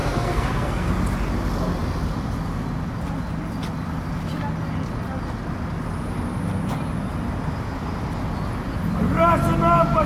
Embassy of the Russian Federation - "Stop Putin, Stop the War!"
England, United Kingdom